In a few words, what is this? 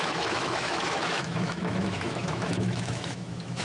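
running water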